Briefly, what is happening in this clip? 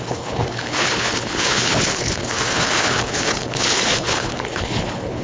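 Plastic wrap crinkling in irregular bursts as a revolver wrapped in plastic and paper towels is worked down into a wet leather holster to wet-mould it, with a few small ticks along the way.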